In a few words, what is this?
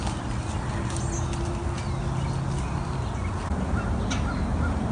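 crow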